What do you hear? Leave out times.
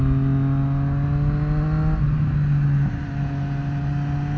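2024 Triumph Street Triple RS's 765 cc inline-three engine running through a Zard titanium slip-on exhaust, accelerating through the gears.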